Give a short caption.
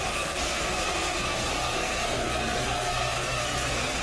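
Single-disc floor machine running steadily as its pad turns on a hardwood floor: an even motor hum under a broad whooshing hiss.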